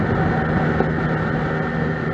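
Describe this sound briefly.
Lexmoto Milano scooter's engine running steadily at cruising speed, mixed with wind and road noise.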